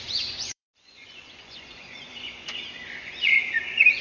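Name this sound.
birds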